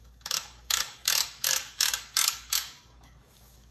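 Magazine cap of a Winchester SXP Defender 12 gauge shotgun being screwed onto the magazine tube. It makes a run of about eight sharp clicks, roughly three a second, as it turns, and then stops about two and a half seconds in.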